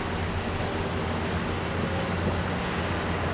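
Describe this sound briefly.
Steady rumble of road traffic crossing the concrete highway bridge overhead.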